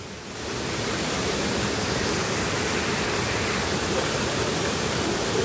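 Large waterfall: water falling in a steady rushing noise. It grows louder about half a second in, then holds even.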